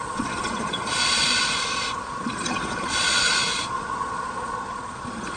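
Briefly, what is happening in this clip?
Scuba diver breathing through a regulator underwater.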